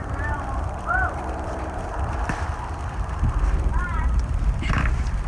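Low rumbling handling noise on a phone microphone as cucumbers are handled on the vine, with a few short arched calls in the background and a sharp click about four and a half seconds in.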